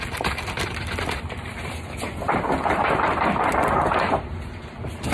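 Handling noises from stiff cardstock and a plastic shaker jar of chunky gold glitter: scattered clicks and taps, with a dense run of rapid rattling clicks lasting under two seconds about halfway through.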